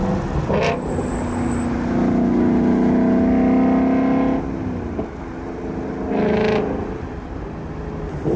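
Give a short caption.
Ford Mustang Mach 1's V8 exhaust with a Steeda mid pipe, heard from a car alongside as it accelerates and rises in pitch several times.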